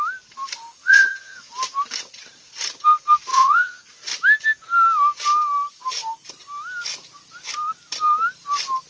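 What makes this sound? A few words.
whistling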